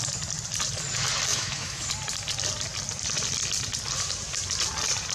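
Irregular crackling clicks over a steady low hum.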